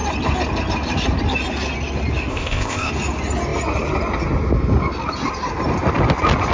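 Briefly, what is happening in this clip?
Crawler bulldozer's diesel engine running steadily as it pushes and levels soil.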